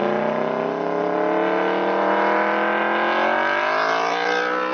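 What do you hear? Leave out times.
Litre-class superbike's four-cylinder engine running on the road.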